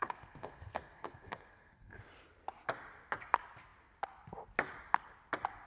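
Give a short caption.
Table tennis rally.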